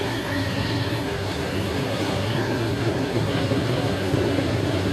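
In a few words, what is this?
diesel locomotive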